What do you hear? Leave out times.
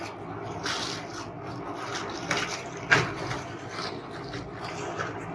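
Clear plastic bag crinkling and rustling as hands pull and handle a backpack wrapped in it, with a few sharper crackles.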